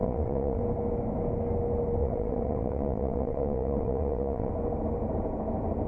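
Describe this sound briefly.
Claas Lexion 600 TT combine harvester working under load while harvesting, heard from inside the cab: a steady deep drone of engine and threshing machinery with a constant whine on top.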